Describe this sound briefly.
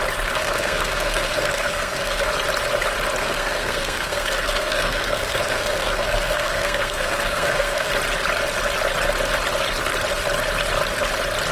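Steady rain falling, an even hiss picked up by a trail camera's microphone.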